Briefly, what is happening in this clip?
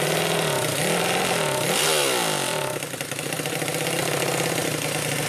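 Four-stroke 120cc drag-racing underbone motorcycle engine idling while staged to launch.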